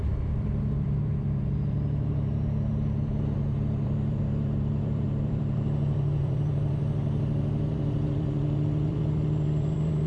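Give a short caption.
Freightliner Classic XL semi truck's straight-piped diesel engine pulling down the road, its steady note stepping up and down in pitch several times.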